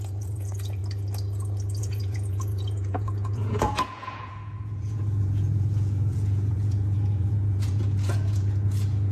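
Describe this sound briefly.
A steady low hum under a stainless steel pot being handled.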